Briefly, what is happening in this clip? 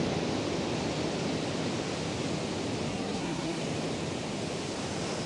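Atlantic Ocean surf breaking and washing up the beach.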